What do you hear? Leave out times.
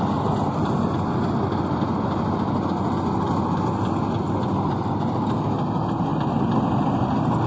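Maxxi Corn Type G crawler combine harvester running steadily as it cuts and threshes rice: a dense mechanical clatter of engine, cutter and threshing gear.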